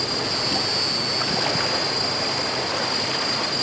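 Small waves washing and lapping over rocks and shells at the water's edge, with a steady high-pitched trill of crickets above.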